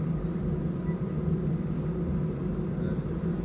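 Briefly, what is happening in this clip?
Inside the cabin of an Airbus A320 taxiing, its two CFM56-5A3 turbofan engines at idle: a steady, even low hum mixed with cabin air noise.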